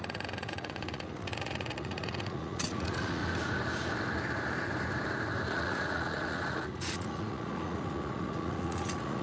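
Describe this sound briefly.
Glassblowing workshop noise: a steady roar of a gas torch and furnace.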